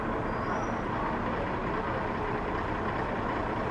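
Tour bus engine idling at the curb, a loud, steady roar close to its rear engine grille.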